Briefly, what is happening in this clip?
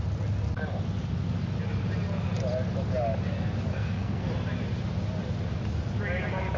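Republic Seabee amphibian's single pusher piston engine running steadily at low power as it taxis on the water, a loud even low rumble.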